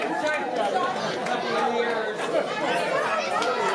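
Chatter of many people talking at once, with several voices overlapping and occasional sharp clicks.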